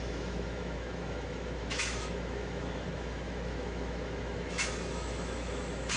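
Steady low rumble and hum inside the restroom of an M7 electric railcar, with three short hisses: about two seconds in, near five seconds, and a longer one near the end.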